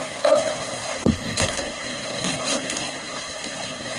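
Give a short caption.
Hard objects knocking together.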